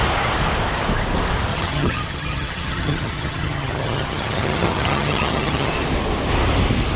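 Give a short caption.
Sea surf breaking and washing against a rocky shore, rising and falling in swells, with wind rumbling on the microphone.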